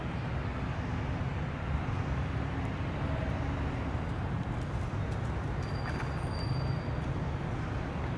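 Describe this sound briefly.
Steady low outdoor background rumble with an even hiss above it, unchanging throughout.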